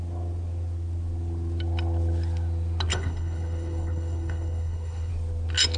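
Steel pipe wrench clinking against the bottle jack's large top nut as its jaws are fitted onto it: a few light clicks, then one sharp metallic clank near the end. A steady low hum with held tones runs underneath.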